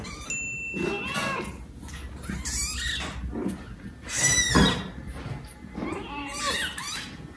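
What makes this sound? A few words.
kitten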